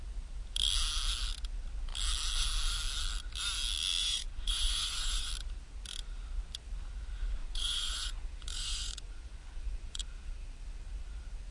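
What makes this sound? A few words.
fishing reel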